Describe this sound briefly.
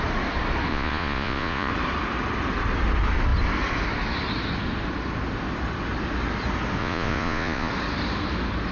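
Jet airliner engines at an airport: a steady rumble and hiss.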